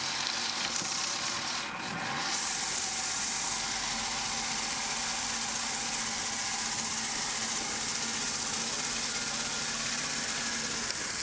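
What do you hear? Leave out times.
Outboard motor on a fish-and-ski boat running at low speed over loud wind and water noise.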